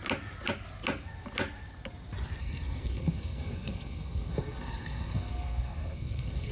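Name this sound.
knife chopping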